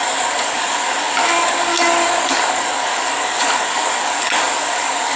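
Keys of a Casio scientific calculator being pressed: about seven short, separate clicks, irregularly spaced.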